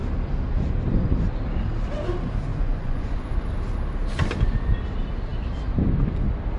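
Steady low rumble of vehicles, with a sharp click about four seconds in.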